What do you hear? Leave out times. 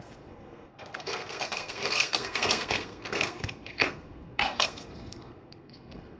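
Plastic LEGO Technic pieces clattering and clicking as they are handled and fitted together.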